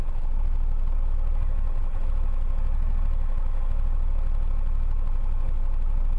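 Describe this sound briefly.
Scooter engines idling at a stop with a steady low rumble, heard through a handlebar-mounted GoPro housing.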